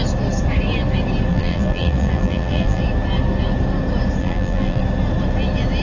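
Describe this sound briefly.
Steady low rumble of the stopped car idling, heard from inside the cabin, with a faint steady whine above it and muffled, indistinct voices in the background.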